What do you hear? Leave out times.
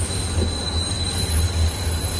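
Toronto Rocket subway train running through the tunnel, heard from inside the car: a steady low rumble.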